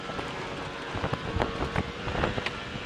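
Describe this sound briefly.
Racing snowmobile engine running hard at speed with a wavering whine, the machine travelling over bare dirt and dry grass with almost no snow. Frequent knocks and clatter come through over the engine.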